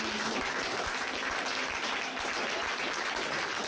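Audience applauding, a dense, steady clapping. A held final note ends about half a second in, as the clapping takes over.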